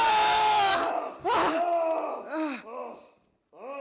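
Two men yelling loudly together for about a second, then a shorter yell and a few groans of pain that rise and fall in pitch. This comes as a mass of tight rubber bands is being pulled off one man's arm.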